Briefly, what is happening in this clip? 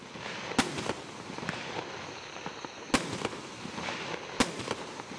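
Joker's Wild 1.3G firework cake firing.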